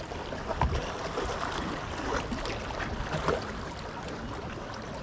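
Wind buffeting the microphone over small waves lapping at a rocky lakeshore, with a brief knock about half a second in.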